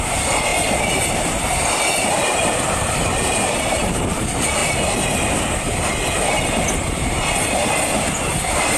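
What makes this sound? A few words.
freight train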